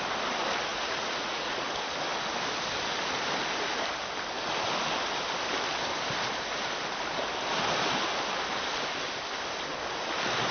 AKG C414-XLS Blumlein 1.4m array height
Croatia, July 2012